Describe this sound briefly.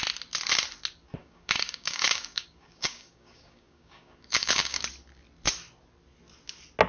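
Dried bread-shaped clay being squeezed and torn apart by hand, its hard crust cracking and crunching in repeated crackly bursts with short pauses between.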